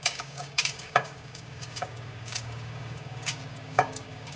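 Glass bangles on a hand mixing rice clinking against a steel bowl and against each other: about eight irregular sharp clinks over a low steady hum.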